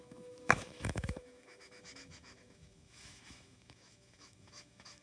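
A marker tip drawing strokes on paper, faint and quickly repeated, preceded about half a second in by a few sharp clicks.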